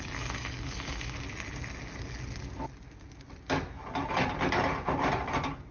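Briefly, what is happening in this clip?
Eggs sizzling in a nonstick frying pan over a gas burner, with a silicone spatula scraping and tapping against the pan. A quick run of clicks and clinks comes first.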